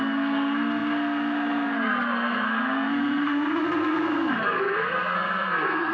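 FPV quadcopter's brushless motors and propellers whining, the pitch holding high and wavering slightly for about four seconds. In the second half it drops sharply and climbs back twice as the throttle is cut and opened again.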